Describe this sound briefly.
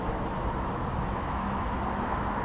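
Steady outdoor traffic and road noise, a continuous rumble with no distinct events.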